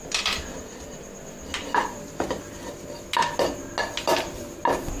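Metal spoon clinking against metal cookware while the cooked upma is stirred or served: a dozen or so irregular sharp clinks, each with a brief ring, the loudest in the second half.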